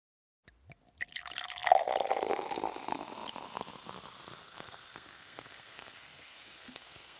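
Beer being poured into a glass: a few clicks at the start, then a splashing, crackling pour that tails off into a faint, steady fizz.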